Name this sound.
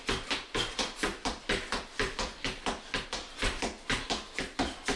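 footsteps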